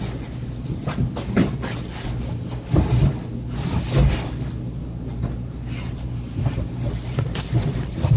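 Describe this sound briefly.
A puppy pushing, biting and tearing at a cardboard box: scattered knocks and scrapes of cardboard.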